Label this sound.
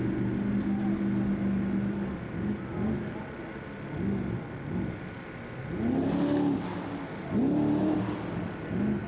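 monster truck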